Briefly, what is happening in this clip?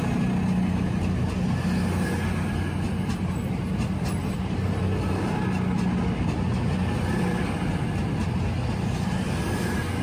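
CrossCountry Voyager diesel multiple unit approaching and passing, its underfloor diesel engines droning over rail noise.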